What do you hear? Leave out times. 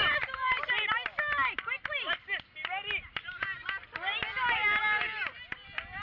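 Sideline spectators shouting and cheering, many high voices at once, with scattered hand claps.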